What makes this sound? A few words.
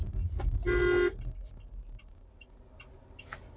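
car horn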